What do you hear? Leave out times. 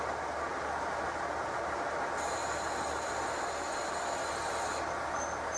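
KiHa 40-series diesel railcars running slowly into a station platform.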